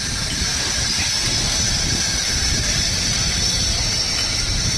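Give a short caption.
Steady outdoor din of distant machinery and traffic: a continuous low rumble with a constant high hiss over it.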